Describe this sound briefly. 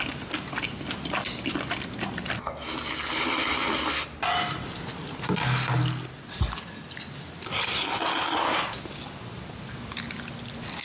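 Ramen noodles being slurped and chewed: about six loud slurps.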